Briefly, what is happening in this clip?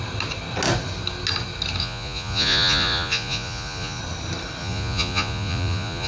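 Scattered light clicks and taps of metal tweezers and a soldering-iron tip against a small surface-mount MOSFET on a circuit board as its pads are soldered down.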